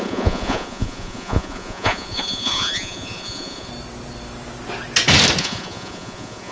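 A few light knocks and thumps, a brief high squeak with a short rising glide, then a single louder thump about five seconds in.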